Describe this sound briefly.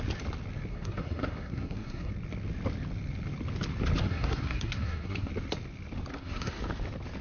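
Mountain bike riding fast down a dirt trail: a steady rolling rumble from the tyres over dirt and roots, with frequent clatters and clicks from the bike.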